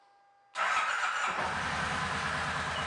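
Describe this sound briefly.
Kawasaki Vulcan 1700 Vaquero's 1,700 cc V-twin engine.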